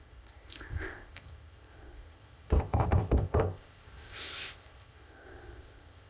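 Stamping supplies handled on a craft table: a quick run of four or five light knocks about three seconds in, then a brief hiss.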